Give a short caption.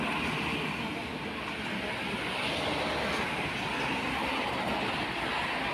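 Road traffic.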